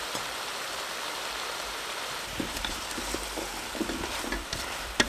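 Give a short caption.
A black spatula stirring and scraping through chunks of raw potato, carrot, onion and green beans with seared beef in a cooker's inner pot.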